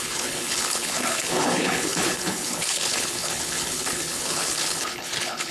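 Plastic food-prep gloves and parchment paper rustling as a rolled gimbap is handled and brushed on the paper, with many small clicks and a louder bump about one and a half seconds in.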